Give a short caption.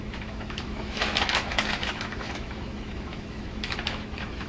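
A plastic bag of shredded cheese crinkling and rustling as cheese is shaken out of it over a lasagna layer, in several spells of fine crackle. A faint steady hum underneath.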